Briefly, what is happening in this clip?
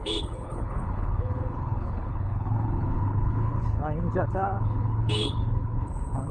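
Motorcycle engine running steadily at low speed, heard from the rider's seat with road noise.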